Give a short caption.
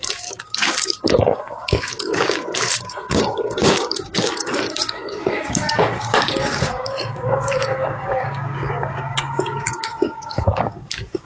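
Close-miked chewing of a mouthful of rice, with many small sharp mouth clicks, and now and then soft squelches of fingers mixing rice with a mashed side dish on a steel plate.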